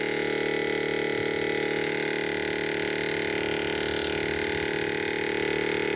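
LG inverter refrigerator compressor, its outer shell opened so the motor and pump are bare, running steadily in test mode off the inverter PCB: a loud, even, many-toned hum. It is running because the board's test button forced it on.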